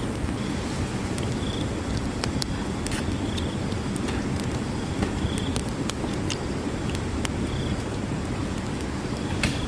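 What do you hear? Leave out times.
Wood fire crackling in sharp, scattered pops under a wok, over a steady wash of flowing river water.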